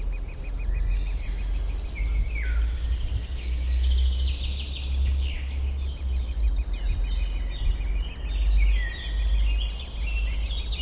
Morasko nature reserve - woodpecker chicks
late spring forest ambience in Morasko nature reserve. lots of bird activity. nearby a tree with a woodpecker nest full of woodpecker chicks. they make the continuous beeping sound which increases everytime the adult bird comes along with food for the chicks. the whole recording with undergrowth of low freq drone of local traffic.
Poznań, Poland, 24 May 2015, 12:17